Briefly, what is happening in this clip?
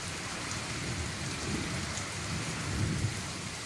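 Heavy rain falling steadily in a thunderstorm, with rolling thunder.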